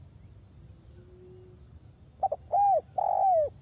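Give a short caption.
Spotted dove cooing softly.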